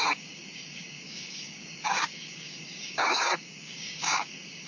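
Smartphone ghost-box app sweeping through radio stations: short bursts of static and chopped sound fragments at uneven intervals over a steady hiss.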